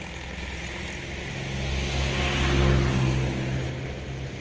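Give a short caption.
Passing motor vehicles.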